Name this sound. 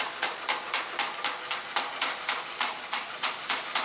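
knife chopping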